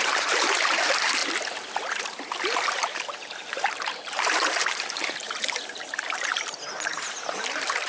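Shallow muddy water sloshing and splashing around someone wading through it, in uneven surges, the strongest about half a second in and about four and a half seconds in.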